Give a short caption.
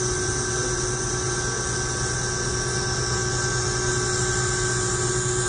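Solid carbide end mill cutting 4140 steel on a CNC machining centre: a steady, loud mix of spindle whine and cutting noise with several constant tones over a dense hiss.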